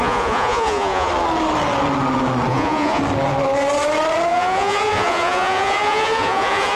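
Formula 1 cars' 2.4-litre V8 engines at very high revs, loud and close. The engine note falls over the first few seconds as the cars brake and downshift for the corner, then climbs as they accelerate away, and falls and rises again near the end.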